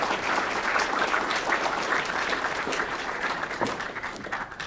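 Audience clapping steadily, then dying away near the end.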